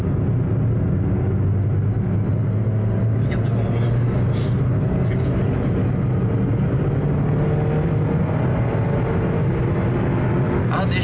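Citroën Saxo's petrol engine heard from inside the cabin, running hard at high revs under acceleration, its note slowly rising as the car gathers speed.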